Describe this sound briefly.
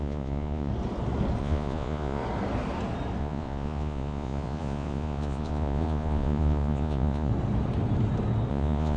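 Car engine and road noise while driving: a steady low rumble.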